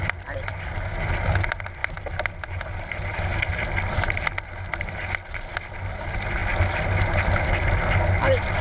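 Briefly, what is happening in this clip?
Mountain bike towed by a dog, rolling fast over a rough, muddy dirt track, with wind on the microphone and frequent clicks and rattles from bumps.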